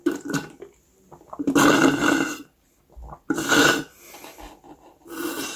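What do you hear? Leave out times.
Slurping through a straw from a nearly empty glass jar: four sucks of mixed liquid and air.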